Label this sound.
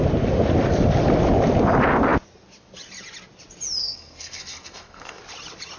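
wind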